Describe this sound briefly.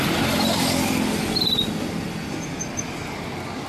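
A road vehicle passing by.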